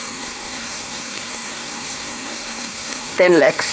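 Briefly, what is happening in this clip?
Steady electrical mains hum with a faint hiss in the lapel-microphone recording.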